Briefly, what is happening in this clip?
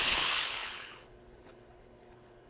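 Handheld angle grinder running loud against a small metal part.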